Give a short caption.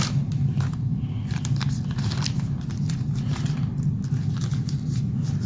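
A clear plastic zip bag crinkling and crackling as it is handled, in many short, sharp rustles.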